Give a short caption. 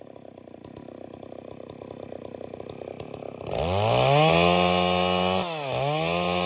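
Stihl MS 381 two-stroke chainsaw ripping angico wood into boards.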